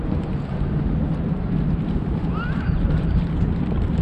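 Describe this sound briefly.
Wind on the microphone, a steady low rumbling haze.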